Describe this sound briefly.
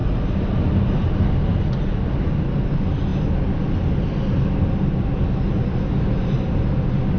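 New York City subway train running at speed, heard aboard: a steady, loud rumble of wheels on rails with faint clicks now and then.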